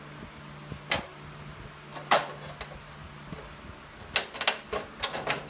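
Tin snips cutting through thin aluminium sheet of a periscope dryer vent: sharp metallic snips with the sheet crinkling, a few spaced out at first, then four or five in quick succession near the end. A steady low hum runs underneath.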